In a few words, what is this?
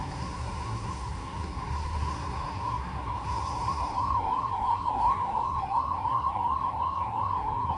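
siren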